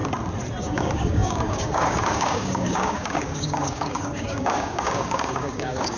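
Paddleball rally: a Big Blue rubber ball repeatedly smacked by paddles and slapping off the concrete wall, sharp hits about a second apart, with people's voices around the court.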